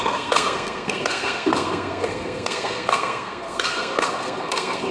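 Pickleball rally: paddles striking the hard plastic ball in a quick exchange, about nine sharp pocks at roughly two a second.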